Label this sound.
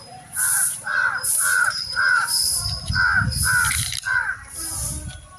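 crow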